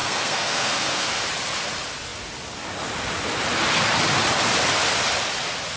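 Ocean waves washing in: a steady rush of surf that fades in, swells twice, loudest about four seconds in, and eases off near the end.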